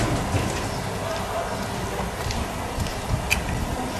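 Outdoor street ambience: a low, steady rumble with scattered light clicks and taps, and a short high chirp about three and a half seconds in.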